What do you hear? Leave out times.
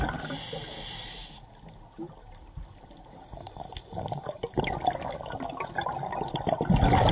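Scuba regulator breathing underwater.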